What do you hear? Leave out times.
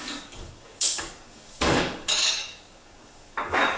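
Kitchen handling noises.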